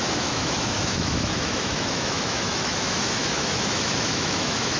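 Steady rush of sea surf breaking on rocks, mixed with wind buffeting the microphone.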